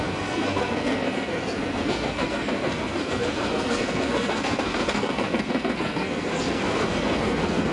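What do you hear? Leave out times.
Union Pacific AC4400CW and Kansas City Southern ES44AC diesel locomotives approach with a rumble that grows steadily louder.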